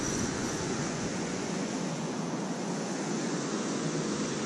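Steady rush of water pouring through a spillway, an even noise with no breaks.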